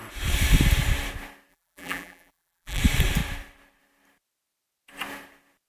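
A man breathing close to the microphone: two long, strong exhales, about a second in and again at three seconds, with shorter fainter breaths between and near the end. Each breath cuts in and out with dead silence between and a faint hum underneath.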